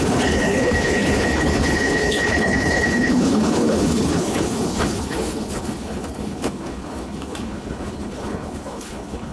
london, victoria station
recorded july 18, 2008.
London, Greater London, UK